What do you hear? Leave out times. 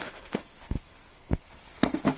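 Polystyrene foam packaging being handled and its lid pulled off: bursts of foam rubbing and scraping, with several short, soft knocks.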